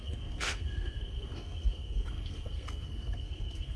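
Outdoor ambience: a steady high-pitched insect drone over a constant low rumble, with scattered faint clicks and one brief hiss under a second in.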